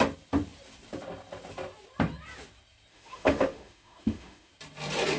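A series of sharp wooden knocks, about five, as a large round wooden bread board is handled and set down, followed by a rustle near the end.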